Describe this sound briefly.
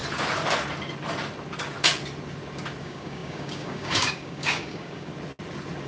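Indesit IDC8T3 condenser tumble dryer running mid-cycle: a steady low motor and fan hum, with irregular knocks and clunks from the load tumbling in the drum, a few of them noticeably louder.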